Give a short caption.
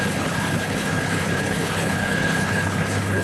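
New Holland T7050's six-cylinder turbo diesel running steadily under ploughing load, heard from inside the cab, with a thin steady whine above the deep engine note.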